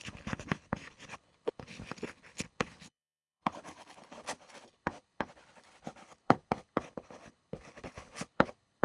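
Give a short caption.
A pen scratching across paper in quick, irregular strokes as words are written out, broken by brief pauses between stretches of writing.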